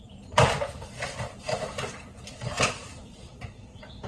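Self-rising flour being measured out and added to a mixing bowl: a sharp knock about half a second in, then several short rustling, scraping strokes.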